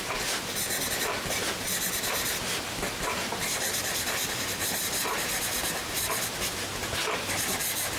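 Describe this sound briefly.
Tombow Mono 100 B graphite pencil writing cursive on Rhodia graph paper: a faint, whisper-quiet scratching of the soft lead.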